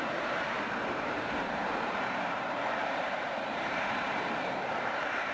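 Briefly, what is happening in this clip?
Jet engines of large four-engine airliners running at taxi power, a steady, unchanging engine noise.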